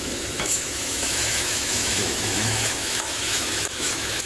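A spatula stirring and scraping paneer bhurji around a kadhai, over a steady sizzle and hiss of frying.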